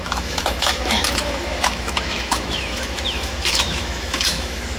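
Scattered small mechanical clicks and clacks from a Canon AE-1 35mm film camera being handled at its top controls and its film back opened.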